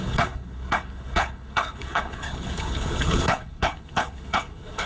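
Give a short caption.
Cleaver chopping fried chicken on a flat steel griddle.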